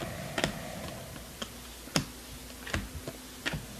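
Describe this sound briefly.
Glossy Prizm trading cards clicking against each other as they are flipped one by one from a stack: about seven faint, sharp clicks at irregular intervals.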